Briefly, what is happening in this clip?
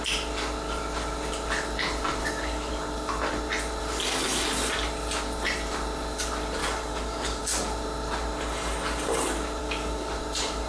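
Close-up eating sounds.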